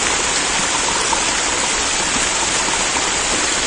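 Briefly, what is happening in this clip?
Small mountain brook flowing: a steady rush of running water.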